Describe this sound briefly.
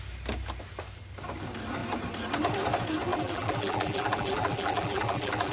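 Domestic sewing machine stitching through a fused appliqué and the layers of a quilt in one pass, with a rapid, even run of needle clicks over the motor hum.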